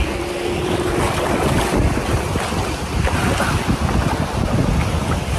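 Wind buffeting the microphone in irregular gusts, over the wash of sea waves.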